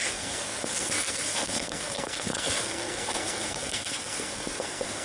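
Scattered light clicks at uneven intervals over a soft hiss, all at a low level.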